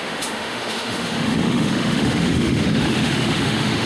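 A low rumbling noise that swells up about a second in and then holds steady.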